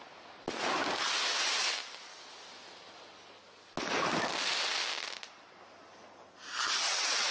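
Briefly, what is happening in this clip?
160 g Category 3 firework rockets going off one after another: a sharp crack.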